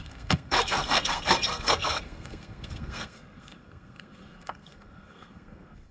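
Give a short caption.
Hatchet chopping a wooden stick: a handful of sharp wooden knocks.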